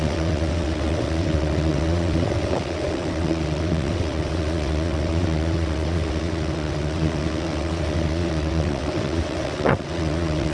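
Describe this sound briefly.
Boat engine running steadily, heard from on board.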